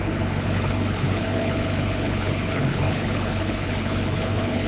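Komatsu PC75 hydraulic excavator's diesel engine running at a steady, even drone.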